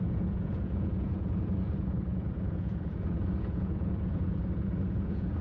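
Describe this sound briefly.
Small fishing boat's engine idling with a steady low rumble.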